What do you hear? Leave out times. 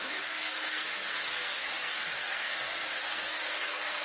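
Hair dryer blowing steadily to dry wet watercolour paint, a constant rush of air over an even motor hum.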